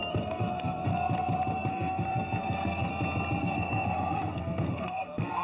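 A supporters' drum beaten in a fast, even roll of about eight strokes a second, with a long held note over it. Both stop about four and a half seconds in, and a single thud follows.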